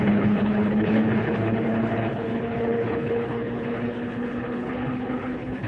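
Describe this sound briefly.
Pacific Electric Red Car, an electric interurban railcar, running along the line.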